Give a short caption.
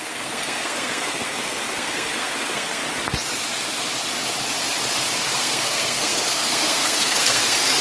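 Small waterfall pouring down a rock face and splashing onto stone: a steady rush of falling water.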